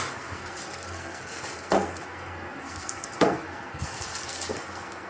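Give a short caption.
Spools of thread being set upright one at a time on a tabletop: four short, separate knocks.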